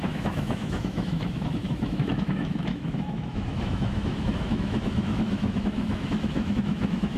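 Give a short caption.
Steam locomotive chuffing at a quick, even beat over a steady low rumble, like a steam engine working a train.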